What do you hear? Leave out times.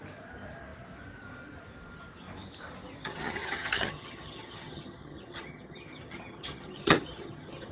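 Birds chirping faintly over quiet outdoor background, with scattered clinks and knocks of a ladle and stainless steel bowls as cooked apricots are scooped out.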